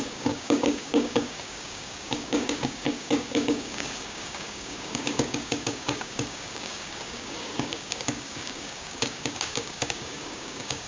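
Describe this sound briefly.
Fine-tip pen tapping and scratching on a leather medallion while tracing a pattern in short strokes: irregular clusters of light ticks with pauses between them.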